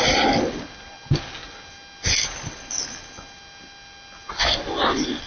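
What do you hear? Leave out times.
A paper towel rustling in short, irregular bursts as it is rubbed over the hands, with near-silent gaps between the rubs.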